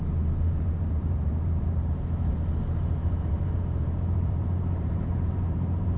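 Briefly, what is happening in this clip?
A vehicle's engine and tyre noise while driving: a steady low drone.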